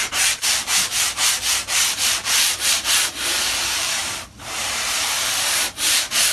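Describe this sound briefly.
Hand-sanding a board with a sanding block.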